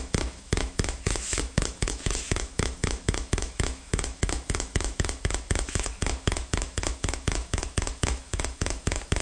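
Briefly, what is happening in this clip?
Fingertips tapping fast on a small cardboard box held right against the microphone.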